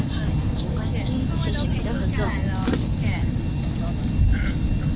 Taipei Songshan Airport, Taiwan - Into the aircraft
Into the aircraft